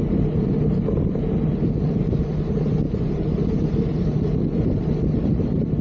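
Wind buffeting the camera's microphone on a moving bicycle: a steady, rough low rumble.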